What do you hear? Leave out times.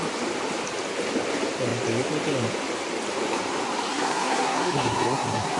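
Shallow stream water running and splashing steadily around someone wading in it.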